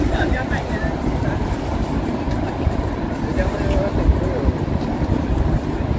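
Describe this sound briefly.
Outdoor city ambience heard while walking: a steady low rumble, with passers-by talking faintly here and there.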